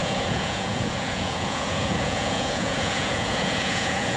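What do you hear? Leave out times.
Airliner engines, loud and continuous.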